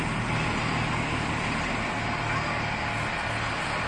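Steady low rumble of road traffic, with an even hum underneath.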